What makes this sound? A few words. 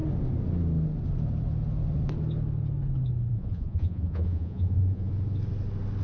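car engine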